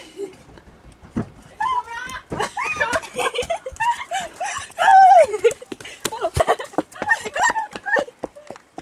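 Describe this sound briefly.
Young women's voices calling out and squealing, the words unclear.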